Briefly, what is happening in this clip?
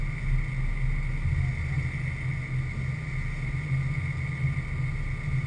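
Steady outdoor background noise: a low, uneven rumble with faint steady high-pitched tones, and no distinct events.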